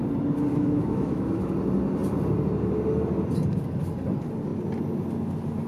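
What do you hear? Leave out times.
Medium-size route bus heard from inside the cabin.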